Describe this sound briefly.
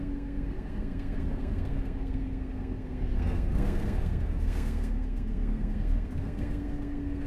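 Alexander Dennis Enviro200 bus heard from inside the saloon while under way: a steady engine and driveline drone with road noise.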